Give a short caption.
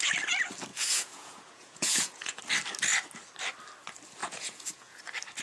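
A dog play-fighting with a cat, giving quiet, irregular snuffles and pants in short bursts.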